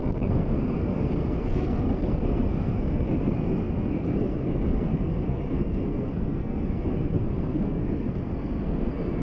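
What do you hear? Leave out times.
Steady low rumble of wind and road noise from a vehicle driving along a paved road.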